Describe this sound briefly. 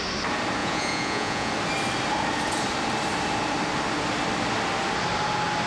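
Steady mechanical running noise: an even hiss with a faint, held whine above it.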